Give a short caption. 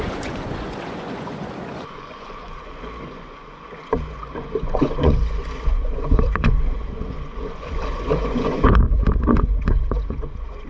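Double-bladed paddle strokes splashing on a decked canoe in choppy, wind-driven river water, with the odd knock of paddle or hull. Wind rumbles on the microphone throughout.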